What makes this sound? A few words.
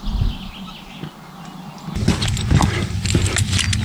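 footsteps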